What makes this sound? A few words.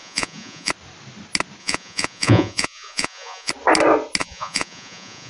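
clicks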